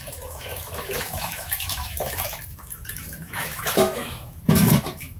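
Water poured from a metal kettle into a plastic basin and swished by hand, with louder sloshes twice in the second half.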